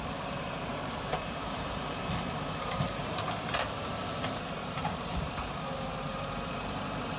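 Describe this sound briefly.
JCB 3DX backhoe loader's diesel engine running steadily while the backhoe digs and loads soil, with scattered sharp clanks and knocks from the bucket and arm.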